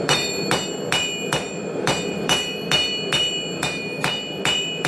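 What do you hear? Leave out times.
Hand hammer striking hot steel on an anvil, drawing the awl end of a forged awl/chisel out to a point.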